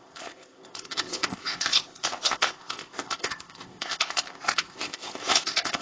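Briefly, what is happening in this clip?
Hand ratchet wrench clicking in quick runs as bolts are tightened on a steel sawmill frame, with scrapes and knocks of metal parts in between.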